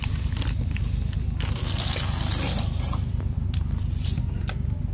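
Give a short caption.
Small plastic toy vehicles being handled and pushed on a wooden board: scattered clicks, scrapes and rustles over a steady low background hum.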